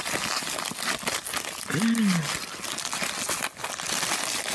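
Plastic mailing envelope crinkling and rustling as a hand rummages inside it, with fine crackles throughout. A short rising-and-falling vocal sound comes about one and a half seconds in.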